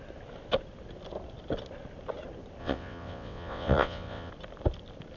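Ice axes and crampons striking into hard, frozen snow as a climber moves up: a crunching thud about once a second, six or so strikes, two of them close together.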